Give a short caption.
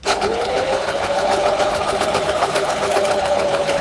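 Janome 523H electric sewing machine stitching a narrow rolled hem in two runs with a short pause between them: the motor speeds up, runs at an even pace with a fast stitch rhythm.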